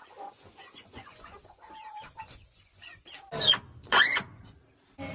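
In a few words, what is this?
chicken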